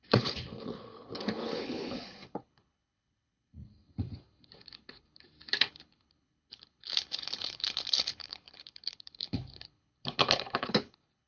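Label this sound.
plastic packaging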